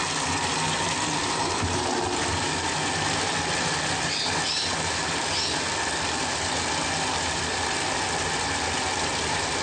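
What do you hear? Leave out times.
Bathtub tap running hard into a plastic bucket, the stream splashing into rising, foaming soapy water as the bucket fills.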